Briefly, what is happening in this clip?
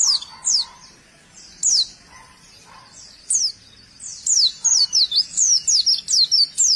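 A pleci (white-eye) singing its 'tembakan'.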